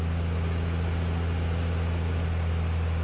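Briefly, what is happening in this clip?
John Deere 3650 tractor's six-cylinder diesel engine running steadily under load while hauling about 21 tonnes of potatoes.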